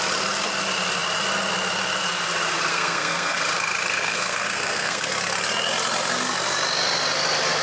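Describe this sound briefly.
UAZ off-road engines running under load during a strap tow of a bogged UAZ: a steady low engine drone.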